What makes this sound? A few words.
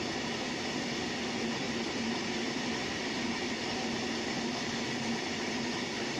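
freight train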